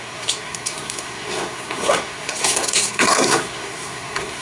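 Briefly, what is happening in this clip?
Wire strippers and small metal parts clicking and clinking in the hands.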